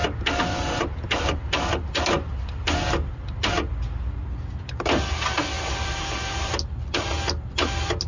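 Power window motor of a 2001 Volkswagen Passat passenger door driving the new window regulator in short stop-start bursts, with one longer run about five seconds in. The motor is being tested with the switch and works. A steady low hum runs underneath.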